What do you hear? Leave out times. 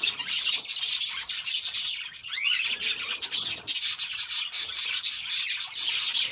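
A flock of budgerigars and cockatiels in an aviary chattering, warbling and chirping without pause.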